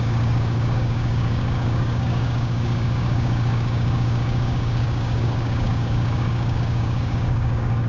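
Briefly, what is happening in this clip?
Jodel DR1050's piston engine running on the ground, heard from the cockpit.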